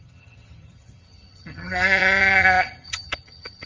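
A goat bleating once: a single steady call of about a second, near the middle. A few sharp clicks and a thin high steady tone follow.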